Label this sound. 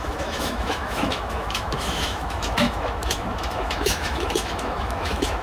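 knocks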